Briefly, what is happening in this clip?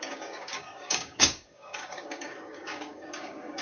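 Mechanical rolling-ball timer running.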